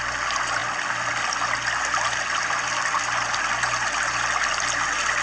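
Fast-flowing flash floodwater rushing past flooded houses: a steady, loud, even rush of water.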